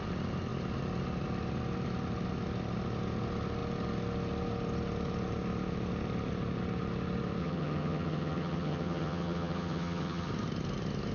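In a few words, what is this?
motorcycle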